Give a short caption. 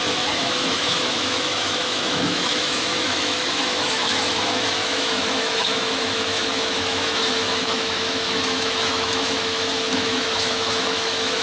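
Automatic liquid packaging machine running.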